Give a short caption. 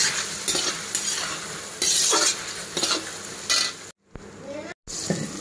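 A metal spatula stirring and scraping chicken pieces around a kadai as they sizzle and fry in oil and masala.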